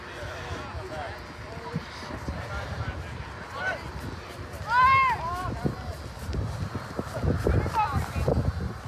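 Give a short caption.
Players' shouts carrying across an open field.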